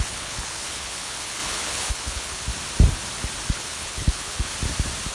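Microphone noise: a steady hiss with irregular low thumps and rumble, the loudest about three seconds in.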